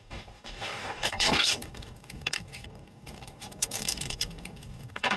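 Oak boards being set down and shifted into place on a clamping rack of galvanized strut channel: a run of irregular knocks and clatter of wood against metal, loudest about a second in and again near the end.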